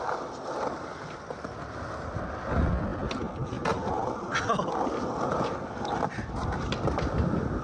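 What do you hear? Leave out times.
Skateboard wheels rolling over concrete, with sharp clacks and knocks from the board striking the ground or the park's edges several times.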